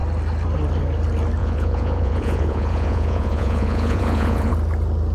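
Remote-controlled carp bait boat running over the water with its propellers churning. The churning swells about two and a half seconds in and eases near the end, over a steady low hum.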